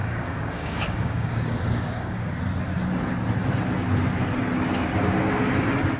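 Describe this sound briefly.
Airbus A380's four jet engines on landing approach: a steady engine noise with low humming tones that grows louder as the airliner comes closer.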